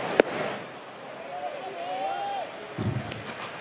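A pitched baseball popping into the catcher's mitt, one sharp crack about half a second in, over the steady murmur of a ballpark crowd.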